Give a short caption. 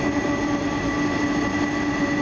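Boeing 747 freighter's jet engines running at taxi power as the aircraft taxis past: a steady rush with a low hum and a high whine held throughout.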